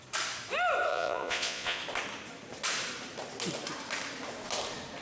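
Springfield 1903-A3 drill rifle slapping into the performer's hands as it is caught, spun and handled, a string of sharp smacks, the loudest about half a second in. A voice lets out a short whoop about half a second in.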